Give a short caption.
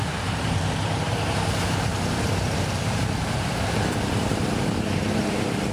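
A truck's diesel-type engine running steadily at idle.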